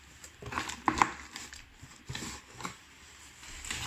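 Cardboard packaging being handled: an inner box slides out of its cardboard outer carton with rubbing and scraping, and a few light knocks about a second in and again past two seconds.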